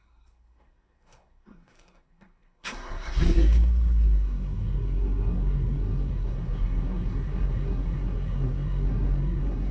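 A few faint clicks. Then, about two and a half seconds in, the 1990 Mazda MX-5's 1.6-litre four-cylinder engine cranks briefly and fires on a cold start. It flares up in revs and settles into a steady idle.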